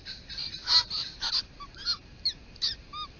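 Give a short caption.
White-winged choughs calling at close range.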